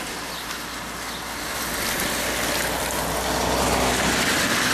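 A car driving past close by on a wet road: the hiss of its tyres on the wet surface swells to a peak near the end, over a low engine hum.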